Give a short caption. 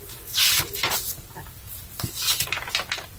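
Paper pages of a hand-decorated bullet journal being flipped by hand: a string of faint, quick papery swishes and flaps at an uneven pace.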